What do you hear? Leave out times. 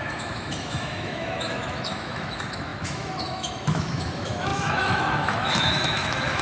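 Indoor volleyball rally in a large sports hall: the ball being served and struck, sharp hits and shoe sounds on the court, with players and spectators calling out.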